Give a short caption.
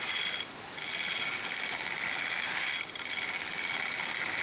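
Steel knife blade ground against a running belt grinder's abrasive belt to shape a distal taper.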